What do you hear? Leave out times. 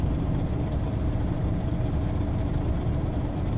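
A Scania OmniCity single-deck bus heard from inside the passenger saloon on the move: a steady diesel drone with a transmission whine.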